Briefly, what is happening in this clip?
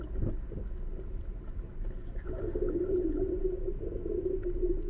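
Muffled underwater sound picked up by a GoPro Hero 10 while snorkelling over a coral reef: a low, wavering wash of water with a few faint clicks.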